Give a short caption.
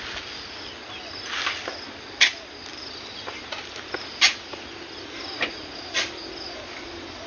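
A steel shovel digging into a sand pile and throwing sand up into a dump truck, loading it by hand.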